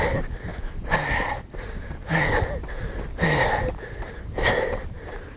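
A runner's heavy, rhythmic breathing close to the microphone, one hard breath about every second while running uphill through snow.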